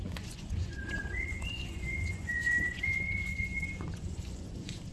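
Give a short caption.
Someone whistling a slow tune in two short phrases of held, level notes that step up and down in pitch, with a pause between them. Faint rustling and snapping of leaves being picked runs underneath.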